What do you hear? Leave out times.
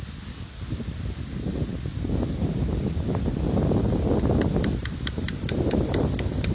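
Wind buffeting the microphone, a loud low rumble that swells and dies away in gusts.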